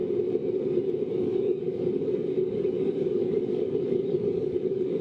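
Waste oil burner running at a low setting, fed forced air by a 12-volt bilge blower: a steady, even rush of flame and air with a strong low hum.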